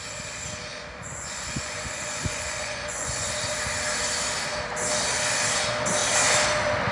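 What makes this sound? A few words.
passenger train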